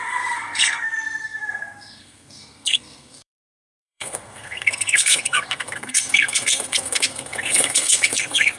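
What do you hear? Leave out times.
Budgerigars chirping and chattering, with sharp clicks among the calls.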